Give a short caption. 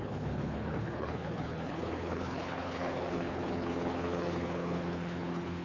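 Floatplane's piston engine and propeller running at power, heard from inside the cockpit.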